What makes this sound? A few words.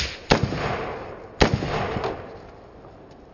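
pistol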